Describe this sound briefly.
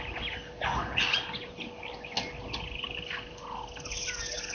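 Wild birds chirping and calling, many short overlapping calls.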